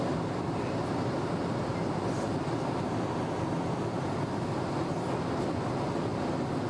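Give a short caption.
Steady in-flight cabin noise of a Boeing 777-300ER: a constant, even rush of airflow and engine drone heard from inside the passenger cabin.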